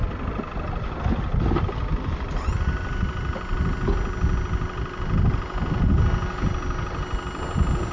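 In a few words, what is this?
voices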